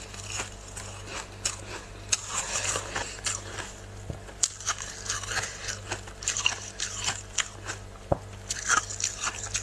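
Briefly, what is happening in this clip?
Flaky freezer frost being scraped and crunched: dense crackling scrapes that come in uneven bursts, with short pauses between them.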